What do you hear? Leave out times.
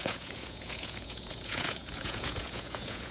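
Plastic courier mailer crinkling and rustling as it is handled and opened by hand.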